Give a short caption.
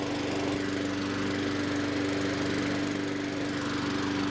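Honda HRR216 walk-behind lawn mower's engine running at a steady speed while mowing grass.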